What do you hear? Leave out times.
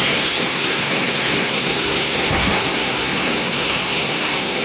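Roll-forming mill running: a steady hiss and whirr of machinery.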